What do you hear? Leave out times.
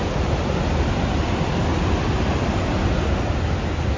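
Steady rush of river water: the Rednitz running fast and white.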